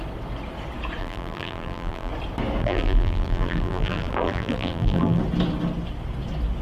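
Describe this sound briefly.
Tap water running into a stainless-steel sink during washing up.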